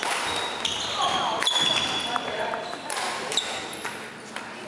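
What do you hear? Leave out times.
Badminton rally in a large, echoing hall: sharp racket strikes on the shuttlecock and footsteps on the wooden court, with background chatter from people nearby throughout.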